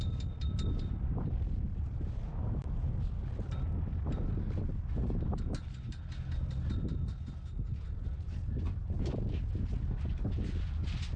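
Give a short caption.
A steady low rumble with scattered footsteps and faint voices.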